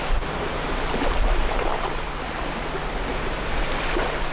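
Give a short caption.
Sea waves washing against a rocky shore.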